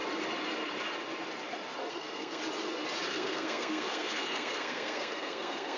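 Passenger coaches of a departing night train rolling slowly past, wheels clicking over rail joints with a faint high squeal. The rolling and clicking grow louder about two and a half seconds in.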